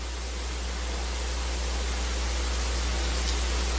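Steady hiss with a low electrical hum from the microphone and sound system, no speech.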